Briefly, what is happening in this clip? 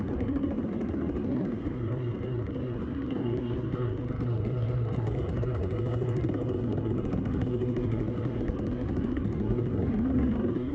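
Two-stroke KTM 300 XC dirt bike engine running under load, revving up and dropping back again and again as the throttle is opened and closed.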